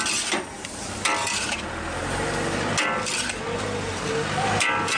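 Metal spatulas scraping and clanking against a large steel wok as noodles are stir-fried and tossed, with several ringing metal strikes over a steady sizzle.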